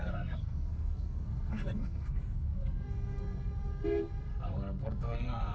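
A vehicle horn sounds once in traffic: a steady tone held for about a second and a half, midway through. Beneath it runs the low rumble of a car driving on the road, heard from inside the cabin.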